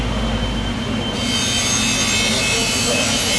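Steady machinery noise: a low hum that drops away about a second in, then a high hiss with a thin steady whine. Faint voices come in near the end.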